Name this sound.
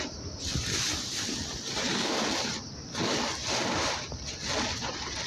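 plastic bag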